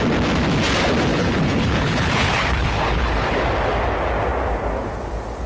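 Salvo of 7.2-inch demolition rockets fired from a tank-mounted T-40 launcher. A rapid series of bangs merges into a continuous rumbling roar, which fades over the last few seconds.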